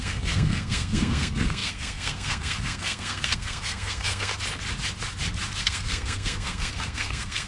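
Foil-faced closed-cell foam sleeping mat being rolled up tightly by hand: a quick, steady scratchy rubbing of about four or five strokes a second, over a low rumble.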